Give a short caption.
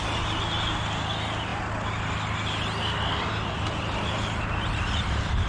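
Electric RC off-road cars racing: thin, high-pitched brushless motor whine that rises, falls and fades as the cars speed up and brake, over a steady low rumble.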